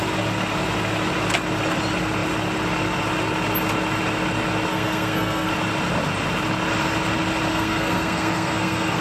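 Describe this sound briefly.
Massey Ferguson 1250 compact tractor's 34 hp Iseki diesel engine running as the tractor drives, changing in pitch.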